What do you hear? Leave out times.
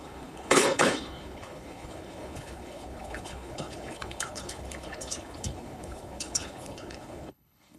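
Metal clanks and clatters of a stainless steel stockpot and its lid being handled on the stove, a few separate bursts over a steady background hiss.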